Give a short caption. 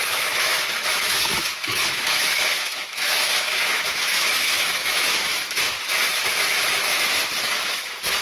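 White packing paper crinkling and rustling continuously as a candlestick is wrapped in it by hand, a dense crackle of many small crisp clicks.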